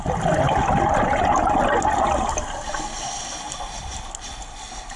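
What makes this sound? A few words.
scuba bubbles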